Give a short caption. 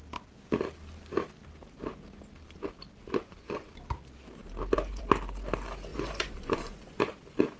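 Wet chalk being bitten and chewed close to the microphone.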